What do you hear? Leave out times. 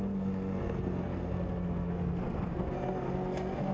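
Mk1 Audi TT's engine under full throttle, heard inside the cabin.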